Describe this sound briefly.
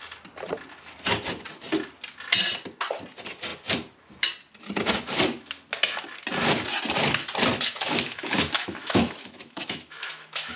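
Flathead screwdriver gouging and prying at old wooden window trim along the ceiling, wood scraping, cracking and splintering in irregular strokes and knocks.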